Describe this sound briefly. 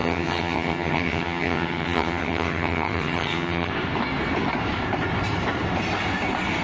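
Pakistan Railways Shalimar Express passenger coaches rolling past on the track, a steady rumble with the clickety-clack of wheels over the rails.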